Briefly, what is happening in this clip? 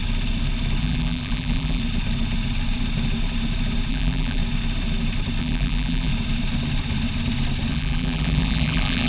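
Ultralight trike's engine and rear pusher propeller running steadily close to the microphone.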